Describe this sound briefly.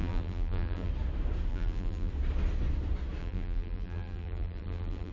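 Inside a KiHa 47 diesel railcar with a Komatsu engine, slowing to a stop: a steady low rumble of the engine and running gear.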